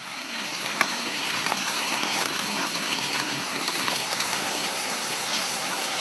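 Running water trickling steadily, with faint small splashes and ticks through it.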